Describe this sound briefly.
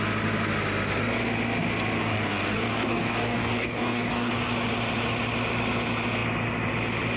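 Heavy diesel engines of a JCB 3DX backhoe loader and a tipper truck running steadily while the truck works its way out of soft ground.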